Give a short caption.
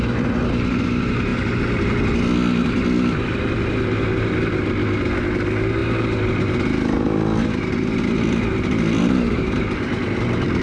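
Two-stroke 250cc single-cylinder engine of a Honda CR250R dirt bike running under way, heard from on the bike, its pitch rising and falling with the throttle over a constant rush of noise.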